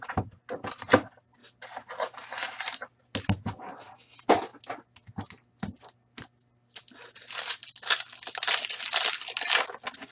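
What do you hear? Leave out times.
Plastic wrap and foil hockey card pack wrappers being torn open and crinkled by hand. There are scattered sharp rips and crackles.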